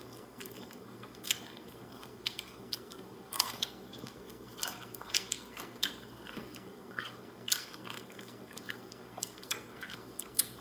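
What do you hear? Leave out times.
Close-miked eating sounds: pickles being bitten and chewed, with irregular crunches and wet mouth clicks over a faint steady hum.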